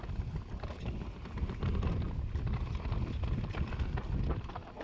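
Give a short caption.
Wind rumbling on an action camera's microphone while an enduro mountain bike rides a dirt and rocky trail, with tyre noise and the bike rattling and knocking over rocks and roots.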